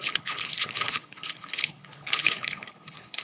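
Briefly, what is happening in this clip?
A spoon clicking and scraping against a wok as meat and sauce are stirred together, in quick irregular taps.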